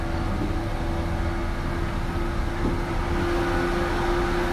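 JR 117 series (300 subseries) electric train running: a steady rumble and hum with a constant tone that holds its pitch throughout.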